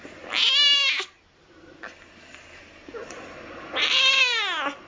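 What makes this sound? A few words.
kitten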